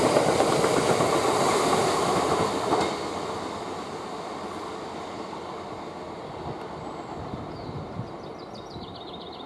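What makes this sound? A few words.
freight train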